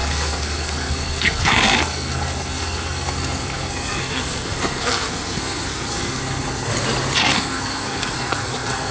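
Quarter Horse's hoofbeats, faint, as it moves under saddle on a soft dirt arena, over a steady low outdoor rumble. Twice, about two seconds in and again about seven seconds in, comes a short loud rush of noise; the first is the loudest sound here.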